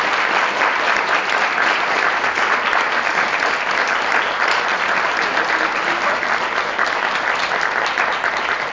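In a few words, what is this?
applause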